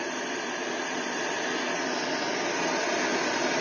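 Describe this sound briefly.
Gas soldering torch burning with a steady hiss while it heats a copper pipe joint for soft soldering with tin solder wire.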